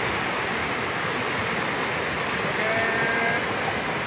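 Rushing river rapids: shallow water pouring steadily over and between boulders.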